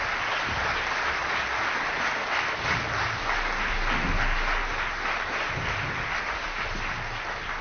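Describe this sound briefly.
Audience applause.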